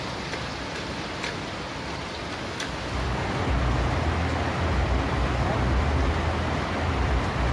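Steady rain falling, with water running off a sheet-metal awning onto a metal tabletop and a few single drop ticks. A low rumble joins in about three and a half seconds in.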